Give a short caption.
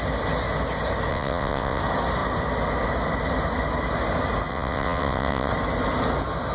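CSX and Union Pacific diesel-electric freight locomotives running at low throttle, a steady engine sound with a faint high whine over it.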